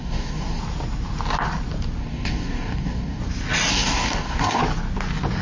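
Paper page of a hardcover picture book being turned: a soft rustle about four seconds in, with a faint tap on the book about one and a half seconds in.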